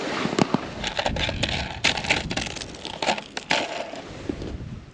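Crunching and crackling of broken ice chunks and packed snow, with clothing rustling, as someone kneels at an ice-fishing hole and reaches into the slush. The sound comes in irregular, sharp crackles.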